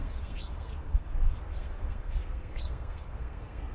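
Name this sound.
bird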